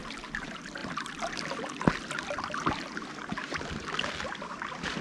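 Shallow stream water trickling over rocks, a soft steady rush with scattered small ticks and one sharper click about one and a half seconds in.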